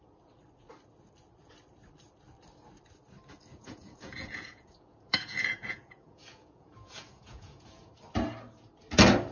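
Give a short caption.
A metal fork clinking and scraping against a ceramic plate as pieces of boiled pork are moved about: scattered irregular knocks.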